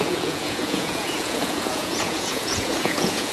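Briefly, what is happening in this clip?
Water splashing and sloshing steadily, with many small splashes as a crowd of turtles jostles at the surface of a pond.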